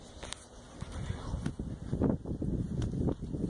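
Wind buffeting a phone's microphone, an uneven low rumble that grows stronger about half a second in, with a few knocks from the phone being handled as it is turned.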